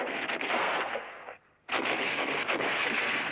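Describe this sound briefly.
Rifle and machine-gun fire in a battle scene, rapid and nearly continuous, breaking off briefly a few times.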